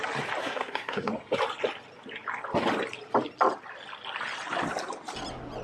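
Sea water splashing and sloshing in irregular bursts as albatrosses flap and scramble on the surface.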